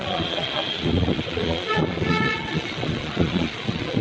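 Storm wind gusting with heavy rain in a continuous noisy rush that swells and falls. A car horn sounds briefly about two seconds in.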